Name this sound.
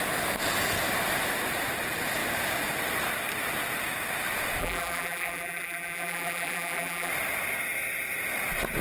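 water flow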